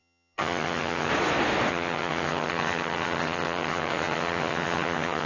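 Steady, even rushing hiss that starts suddenly out of silence about half a second in and holds at one level.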